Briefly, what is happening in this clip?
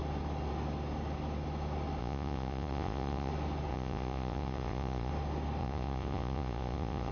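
Cessna 172's piston engine and propeller running at a steady speed: a loud, even drone with strong low tones that does not change.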